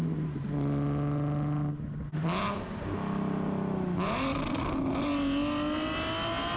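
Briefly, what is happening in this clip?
Nissan 370Z's V6 heard at the tailpipe through an aftermarket exhaust while driving.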